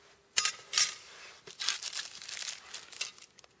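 Clear plastic film crinkling as a hand handles a sheet-metal power-supply bracket wrapped in it. Two sudden loud handling noises come about half a second and a second in, then a stretch of rustling.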